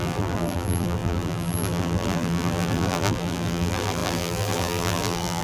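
Steady engine and road noise of a vehicle driving along a city street, with a short sharp tick about three seconds in.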